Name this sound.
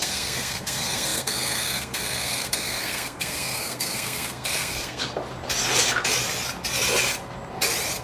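spray can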